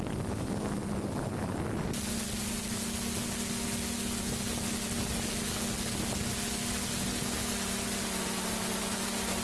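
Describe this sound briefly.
DJI F550 hexacopter's electric motors and propellers droning with a steady hum, mixed with wind noise on the onboard microphone.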